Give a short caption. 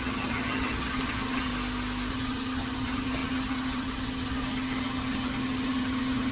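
Flat-bottle filling, plugging and capping machine running: one steady hum with a constant hiss over it.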